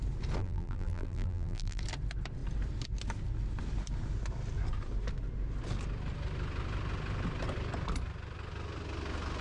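Inside a 4x4's cabin on rough off-road ground: a heavy low rumble from the vehicle, with loose cargo rattling and knocking at the jolts. About eight seconds in, the rattling stops and a quieter, steadier outdoor noise takes over.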